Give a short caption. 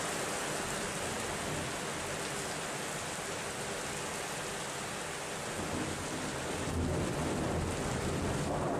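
Steady rain falling.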